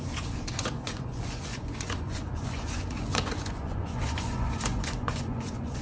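Tarot cards being shuffled by hand: a continuous run of soft, irregular card clicks and slides.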